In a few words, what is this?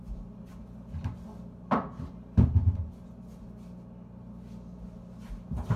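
water tap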